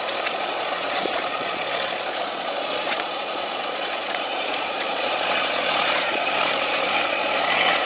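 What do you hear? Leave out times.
Swaraj 843 XM tractor's three-cylinder diesel engine running steadily as it works a rotavator through deep mud.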